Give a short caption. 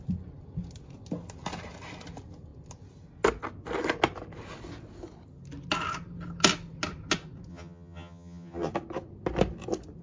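Small objects being handled and set down on a hard tabletop.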